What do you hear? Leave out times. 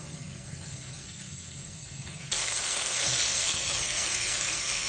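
Kitchen sounds in several short cuts: first a run of sharp knocks and clicks.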